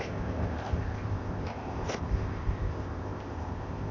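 Outdoor background noise with a steady low rumble and a few faint knocks of footsteps as the phone is carried along at a walk.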